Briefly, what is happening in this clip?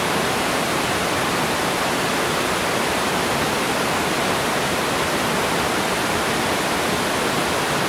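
Small river waterfall pouring over rocks, a steady, even rush of water.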